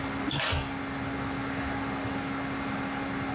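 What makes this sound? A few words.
drawing template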